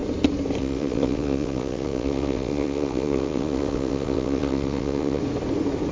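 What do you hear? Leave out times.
Model DMU train running along the track, heard from a camera riding on it: a steady hum and rumble of the motor and wheels, with occasional sharp clicks.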